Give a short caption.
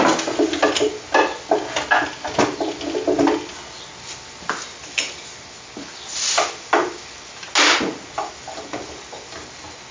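Wooden handscrews and Bessey rapid-action clamps being handled and tightened on a glued-up wood lamination: a string of wooden clacks and knocks.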